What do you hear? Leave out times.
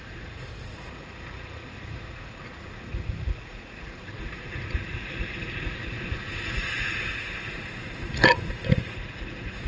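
Underwater sound through a GoPro's waterproof housing tied to a lead cod jigger on a hand line: muffled water noise with many low, irregular thumps.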